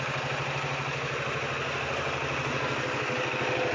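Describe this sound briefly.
Kamco power tiller's single-cylinder diesel engine running steadily as the two-wheel tractor is driven over a thick layer of straw, with slight shifts in engine pitch.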